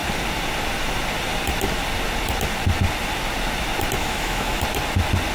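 Computer mouse and keyboard clicks at a desk while a bone is moved and placed in Blender: a few sharp clicks, several in close pairs, spread out over several seconds, with a couple of soft low knocks, over faint room hiss.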